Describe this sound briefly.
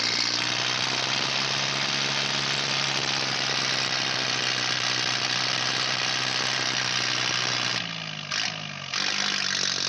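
Diesel tractor engines running hard at high revs under heavy load, straining to free a tractor bogged in mud.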